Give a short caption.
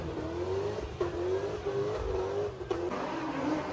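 A drift car's engine revving up and down over and over.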